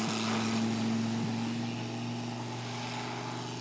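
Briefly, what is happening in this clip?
Moki 250 radial engine of a giant-scale C-ARF Corsair RC model.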